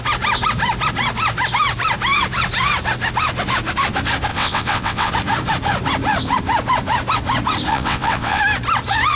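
Foam applicator pad rubbing tire shine into a tire's rubber sidewall in quick back-and-forth strokes, squeaking several times a second.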